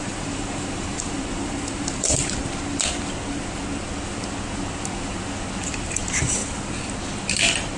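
Eggs being cracked on the rim of a stainless steel mixing bowl: two sharp taps a little under a second apart, faint shell crackles, and another sharp tap near the end.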